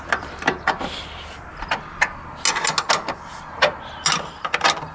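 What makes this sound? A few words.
metal cover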